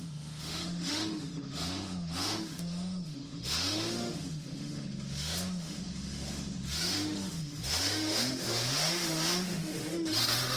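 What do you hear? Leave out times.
Jeep Cherokee XJ's engine revving up and falling back again and again under load as it crawls up a steep, rocky dirt climb on mud tyres, with scattered knocks and clatter from the tyres and undercarriage on the rocks.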